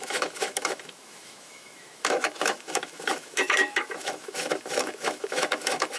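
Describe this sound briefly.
Hand socket ratchet clicking in rapid runs, with short pauses between them, as a 10 mm mounting bolt of the windshield wiper linkage pivot is unscrewed.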